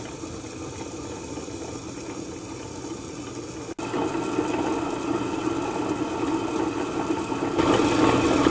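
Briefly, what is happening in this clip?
Stone melanger running, its granite rollers grinding cocoa nibs over a steady motor whir.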